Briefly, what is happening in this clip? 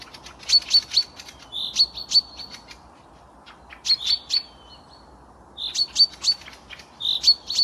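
Forest songbirds singing in spring.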